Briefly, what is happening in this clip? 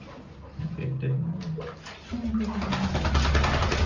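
A Labrador making low vocal sounds during its bath.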